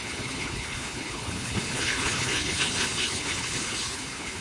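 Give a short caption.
Austerity 0-6-0 steam locomotive hauling the train, heard from a carriage window.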